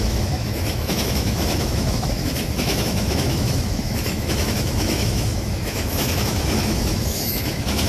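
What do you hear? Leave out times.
Freight train of autorack cars rolling past at close range: a steady rumble of steel wheels on rail, with repeated clicks as the wheels cross rail joints and brief high wheel squeals now and then.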